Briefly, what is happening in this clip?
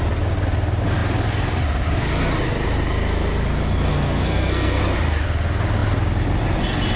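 Motorcycle engine running as the bike is ridden, over a steady low rumble.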